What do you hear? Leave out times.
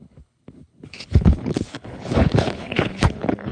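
Loud rustling, scraping and knocking right on a phone's microphone as the phone is handled with its lens covered.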